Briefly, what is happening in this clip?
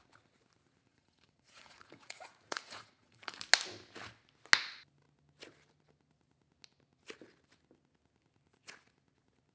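Thick instant-snow slime squished by hand against a countertop.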